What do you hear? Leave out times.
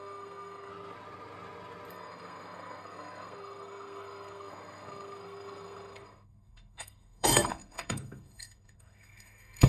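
Electric jeweller's rolling mill running with a steady hum.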